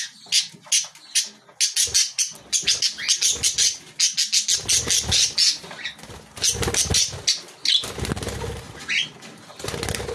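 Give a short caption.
Budgerigars chattering and warbling: fast runs of clicks and squeaky chirps.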